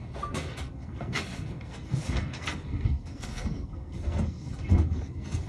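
Light, irregular scratching and clicking close up as a rhinoceros beetle clambers over a plastic jelly cup and wood-shaving substrate while it feeds.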